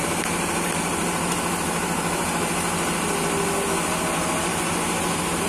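A steady mechanical drone with a low hum running through it, and two faint clicks about half a second in.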